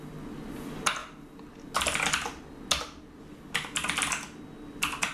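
Computer keyboard being typed on in several short bursts of quick keystrokes, with pauses between them.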